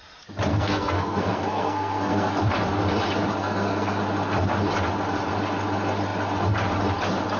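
Fisher & Paykel SmartDrive washing machine's direct-drive motor trying to start the spin: a steady electrical hum with a thump about every two seconds, while the bowl does not spin. This stuck-at-spin thumping is the SmartDrive fault that the uploader cures by turning the bowl by hand, and which tight shaft bearings can also cause.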